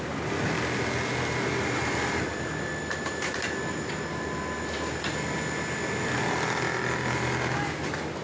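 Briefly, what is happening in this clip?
Large-format programmable template sewing machine running a stitch pattern.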